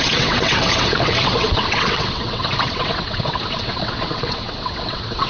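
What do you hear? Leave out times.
Shallow forest stream trickling quietly.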